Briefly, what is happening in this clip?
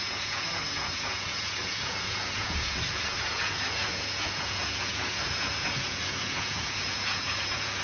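High-velocity pet dryer blowing air through a hose nozzle onto a wet dog's coat.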